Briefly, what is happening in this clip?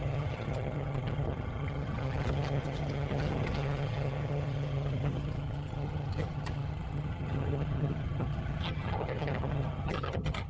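A boat's engine running steadily, with splashing and scattered knocks as hooked fish are hauled up against the hull and landed on deck.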